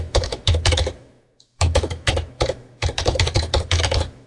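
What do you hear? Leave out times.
Typing on a computer keyboard.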